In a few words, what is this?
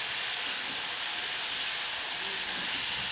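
frying food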